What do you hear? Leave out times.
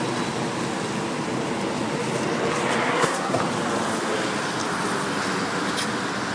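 Steady, fairly quiet outdoor background noise with a faint low hum and no distinct events.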